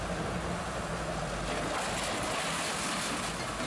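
Heavy machinery running steadily at a scrap metal shredding line, a grapple material handler and shredder together, with a low hum underneath. A brighter rushing hiss swells from about two seconds in for a second and a half.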